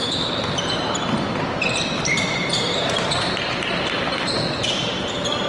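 Basketball game sound on a gym court: many short, high-pitched sneaker squeaks and the thuds of a ball bouncing, over steady background noise of the hall.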